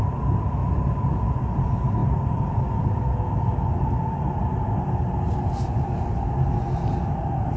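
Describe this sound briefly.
Inside a Nuriro electric multiple-unit train slowing on its approach to a station: a steady low rumble of wheels on rail under a whine from the traction motors.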